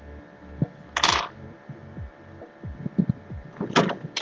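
Steady electrical mains hum, with scattered soft low thumps, a short loud rustling noise about a second in, and two sharp clicks near the end.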